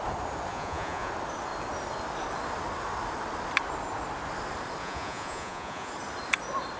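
Outdoor background ambience: a steady hiss with faint, high, short chirps, broken by two sharp clicks, one about halfway through and one near the end.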